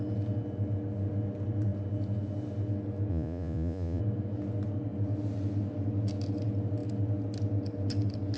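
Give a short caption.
Small metallic clicks and clinks of a bicycle disc brake caliper, its bolts and washers being handled and fitted.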